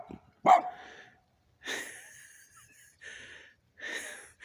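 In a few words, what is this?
dog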